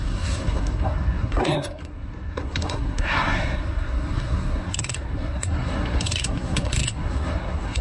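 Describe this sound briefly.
Ratchet chain binder being cranked to tighten a tie-down chain on the dozer.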